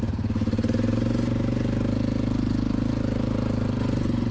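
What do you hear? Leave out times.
ATV engine running as it is ridden.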